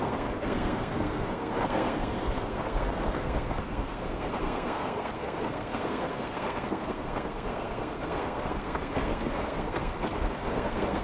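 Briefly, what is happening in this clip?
Continuous rolling noise of a fat bike ridden along a frozen, rutted trail: the fat tyres rumbling over the ground and the bike rattling.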